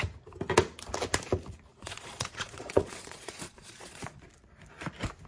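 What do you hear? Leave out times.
Foil wrapper of a trading card pack being torn open and crinkled by hand.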